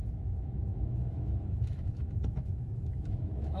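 Maruti Suzuki Alto 800's small three-cylinder engine and the road, heard from inside the cabin while driving: a steady low rumble.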